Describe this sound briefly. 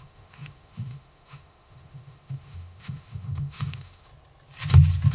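White-tailed deer stepping through dry leaf litter close to the microphone: irregular hoof thumps and leaf crackles.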